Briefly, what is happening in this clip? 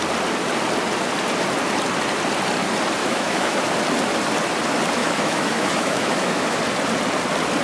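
Shallow, rocky hill river rushing over stones.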